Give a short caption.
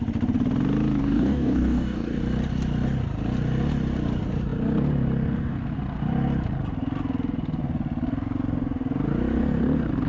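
Dirt bike engine being ridden, its pitch rising and falling again and again as the throttle is opened and closed.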